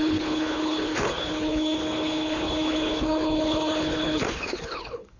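Campbell & Hausfeld pressure washer running flat out during a run to destruction, with a sharp bang about a second in and another near the end. After the second bang it winds down, its pitch falling, and it stops about five seconds in: the machine failing.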